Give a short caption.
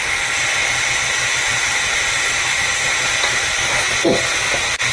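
Large floor tiles being set down on the floor and pressed into place, giving a handful of short sharp clacks.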